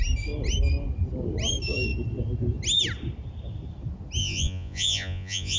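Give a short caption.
A shepherd's whistle giving a rapid series of commands to a working sheepdog: short, sharp notes that rise and fall, some in quick pairs or triplets, with a few held notes in between.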